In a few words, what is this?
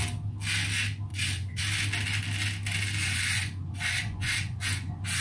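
safety razor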